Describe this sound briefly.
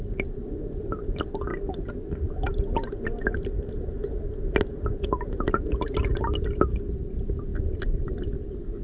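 Underwater ambience picked up by a submerged camera in shallow sea water: a steady low rumble of moving water with many faint scattered clicks and crackles.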